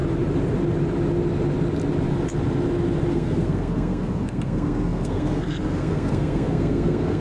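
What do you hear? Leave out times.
A tractor engine running steadily under load.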